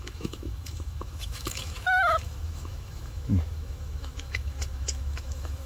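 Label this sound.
monkey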